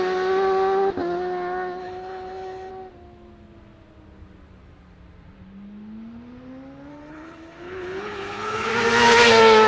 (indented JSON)
{
  "title": "Scarborough, UK - motorcycle road racing 2012 ...",
  "date": "2012-04-15 09:12:00",
  "description": "600cc practice ... Ian Watson Spring Cup ... Olivers Mount ... Scarborough ... binaural dummy head ... comes out the wrong way round and a bit loud ... grey breezy day ...",
  "latitude": "54.27",
  "longitude": "-0.41",
  "altitude": "147",
  "timezone": "Europe/London"
}